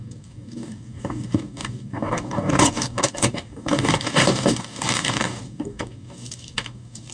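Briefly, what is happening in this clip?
A shipping package being slit open with a box cutter, with the packaging tearing and crinkling in irregular bursts and short pauses between them.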